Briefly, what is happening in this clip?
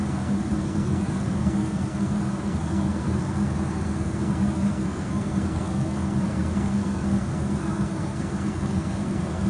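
A steady low hum that stays unchanged throughout.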